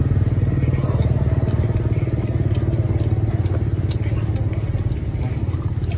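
A small engine running steadily, a low pulsing hum, with a metal spoon clicking and scraping now and then against a bowl.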